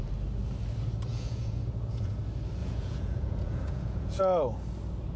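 Steady low rumble of a car idling, heard from inside the cabin. About four and a half seconds in comes a brief, loud voice sound that falls in pitch.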